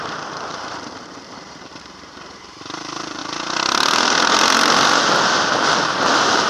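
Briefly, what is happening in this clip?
Yamaha motocross bike's engine running hard under load down the track.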